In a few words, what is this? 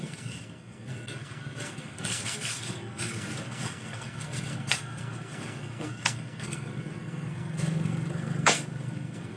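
airsoft rifle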